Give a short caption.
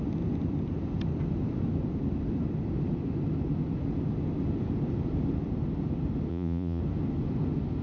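Steady cabin noise of a jet airliner climbing after takeoff: a low, even drone of engines and airflow heard from inside the cabin.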